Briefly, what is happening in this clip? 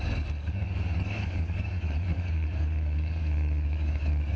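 Sand rail engine running steadily as the buggy drives along in a line of rails.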